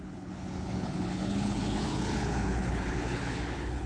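City bus and then a van driving past close by: engine hum and tyre noise swell over the first couple of seconds and then hold steady.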